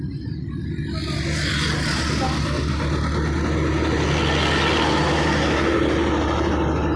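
Road traffic: a motor vehicle's engine humming steadily, with tyre and rushing noise that swells about a second in and stays loud as it passes close by.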